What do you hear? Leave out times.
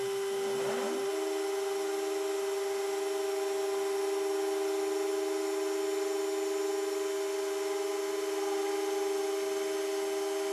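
Rotary tool spindle of a hobby C-Beam CNC router running with a steady high whine, while the machine's stepper motors whine in repeated rising and falling glides as the axes speed up and slow down.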